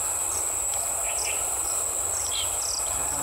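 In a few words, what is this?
insects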